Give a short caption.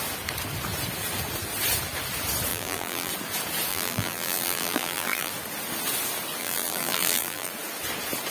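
Footsteps through dry leaf litter and undergrowth: irregular crunches and snaps of leaves and twigs, with vegetation rustling as it is brushed aside.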